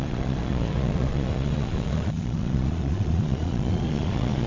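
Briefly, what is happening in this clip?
Jet engines of an Avro Arrow Mk 1, its twin Pratt & Whitney J75 turbojets, running at high power as a steady deep roar.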